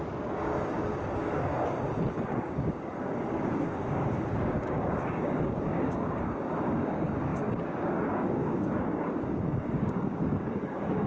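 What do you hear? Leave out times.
Jet airliner's engines running at high power.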